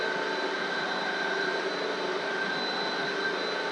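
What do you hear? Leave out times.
Hoover bagless upright vacuum cleaner running steadily with a constant motor whine as it is pushed back and forth over a floor mat.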